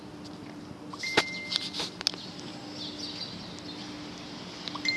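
Metal gate door clacking, with a sharp click about a second in and a few lighter clicks after it, over a steady low hum. A short high beep sounds twice: with the first click, and again near the end.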